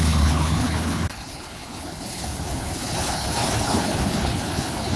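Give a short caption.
Cars driving through a flooded ford one after another: engines running while the tyres throw water up in a rushing splash. There are four separate passes, each cut off abruptly.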